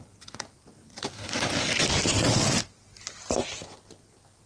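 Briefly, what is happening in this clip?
Packing tape being peeled and torn off a cardboard box in several separate pulls with short pauses between them.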